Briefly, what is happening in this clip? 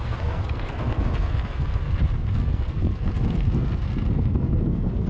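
Wind buffeting a helmet-mounted action camera's microphone while riding a bicycle, with a fine crackle from the tyres rolling over a gravel lane.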